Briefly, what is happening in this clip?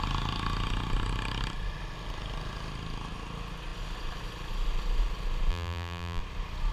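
Motorcycle engine running under way in town traffic, heard from the rider's own bike.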